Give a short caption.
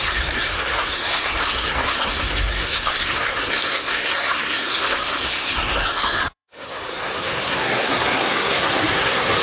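Spring-fed brook trickling and splashing over mossy rocks and gravel, with a small cascade, in a steady rush of water.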